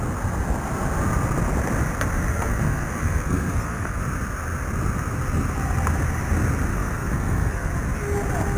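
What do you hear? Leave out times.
Wind buffeting the built-in microphone of iVUE Crossfire video glasses worn while cycling: a loud, steady, rumbling rush that swells and eases as the rider moves.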